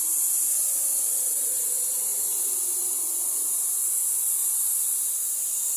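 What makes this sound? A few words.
hiss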